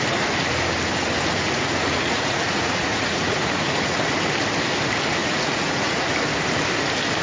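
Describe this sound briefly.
Heavy rain falling steadily on grass and leaves, a dense, even hiss of drops.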